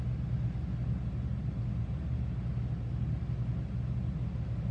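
Steady low hum, even throughout, with no distinct knocks or clicks over it.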